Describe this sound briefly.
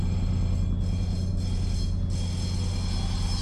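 Ferry's engines running with a steady low rumble under the deck.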